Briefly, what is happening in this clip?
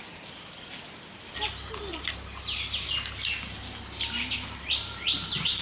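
A bird calling.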